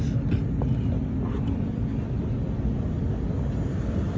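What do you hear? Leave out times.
Steady low rumble of an Airbus A380's cabin at the gate, with a constant hum underneath.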